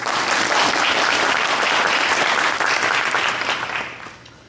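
Audience applauding after a speaker's self-introduction. It starts at once, holds steady for about three seconds, then dies away.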